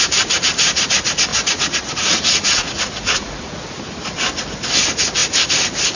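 A paintbrush scrubbing acrylic paint onto paper in quick, short back-and-forth strokes, about eight a second. The strokes thin out and turn quieter about halfway, with a few more near the end.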